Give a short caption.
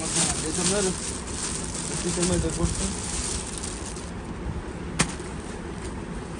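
Cloth and plastic packaging rustling and crinkling as garments are handled, over background voices.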